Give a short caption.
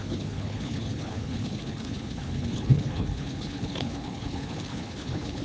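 Car cabin noise while driving in the rain: a steady low rumble of engine and tyres on the wet road.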